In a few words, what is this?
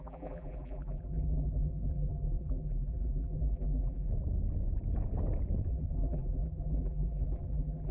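wind noise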